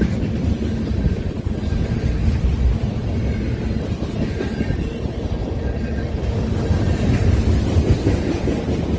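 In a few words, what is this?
freight train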